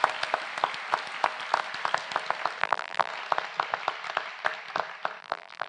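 Large audience applauding: a dense, even clapping with a number of sharper single claps standing out. It stops suddenly near the end.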